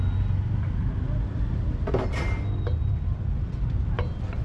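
Steady low rumble of street traffic, with a short metallic scrape and clink about halfway through as a roast duck is slid off its metal rotisserie spit. Two light knocks follow near the end.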